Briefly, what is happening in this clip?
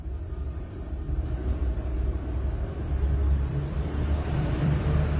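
Motor vehicles passing: a low rumble with two swells that rise and fade, the first brighter.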